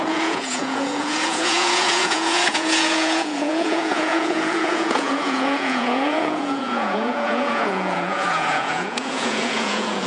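Drift car engine held high and revving up and down as the car slides sideways, rear tyres squealing and skidding on tarmac and smoking. The engine pitch sags and drops over the second half as the car comes out of the slide.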